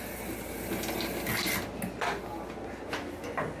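A few light clicks and knocks of kitchen things being handled at the stove, the sharpest a little past halfway, over a steady low hiss.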